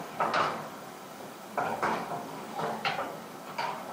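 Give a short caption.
Scattered light clicks and knocks of metal parts being handled and fitted inside a server rack, about nine short taps spaced irregularly.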